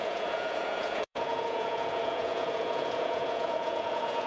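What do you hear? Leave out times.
MTH O gauge model diesel locomotive running, its onboard diesel engine sound playing as a steady hum of several held tones, with the freight cars rolling on the track.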